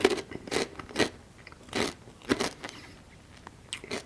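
Chewing of dense fried pork rinds heard close to a clip-on microphone: a run of about six crisp, irregular crunches over the first three seconds, then they stop.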